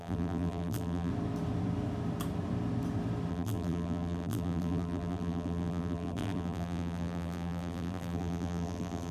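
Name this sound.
hot air station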